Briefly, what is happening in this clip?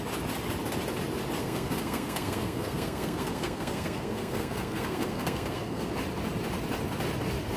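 New York City subway trains on elevated steel track.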